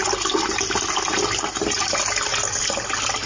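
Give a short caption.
Basil sherbet poured in a steady stream from a steel pot through a mesh strainer into a plastic pitcher, splashing and trickling onto the basil leaves caught in the strainer.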